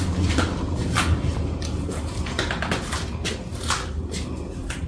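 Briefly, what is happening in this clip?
Footsteps on a hard tile floor.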